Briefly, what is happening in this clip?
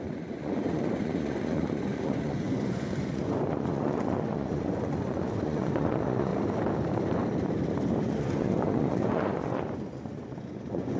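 Wind rumbling on the microphone of a moving motorcycle, mixed with the bike running and its tyres on a gravel road.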